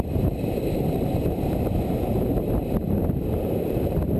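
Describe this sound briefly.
Steady, loud wind rumble on the camera's microphone during a fast downhill skateboard run, mixed with the roll of skateboard wheels on asphalt.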